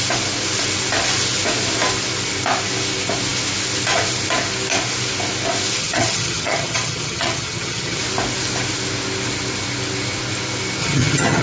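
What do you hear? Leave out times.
Onion and tomato frying in oil in a nonstick frying pan, sizzling over a steady low hum.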